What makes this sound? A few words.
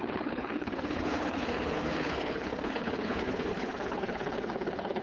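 helicopter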